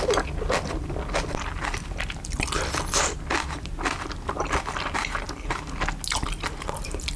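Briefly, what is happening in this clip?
Close-miked eating of spicy instant ramyeon noodles.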